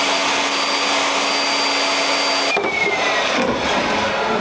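Benchtop table saw running with a steady motor whine; about two and a half seconds in it is switched off and the blade coasts down with a slowly falling whine, with light knocks of wood being handled.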